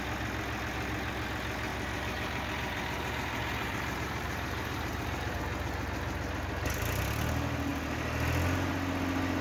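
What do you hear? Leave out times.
Massey Ferguson 7250 DI tractor's diesel engine idling steadily.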